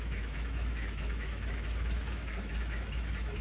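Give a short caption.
A steady low rumble with an even hiss above it, with no distinct knocks or changes.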